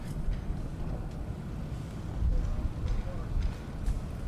University of Colorado Boulder, Regent Drive, Boulder, CO, USA - Construct
February 2013